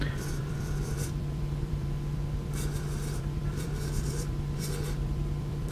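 TowerPro MG946R metal-gear servo motor whirring in several short bursts as the tester's knob moves it back and forth, over a steady low hum.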